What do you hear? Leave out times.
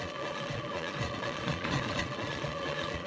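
Electric starting cart turning over the two-cylinder diesel of a 1961 Zetor 25 tractor through its crank: a steady motor whine over a fast, even mechanical rhythm.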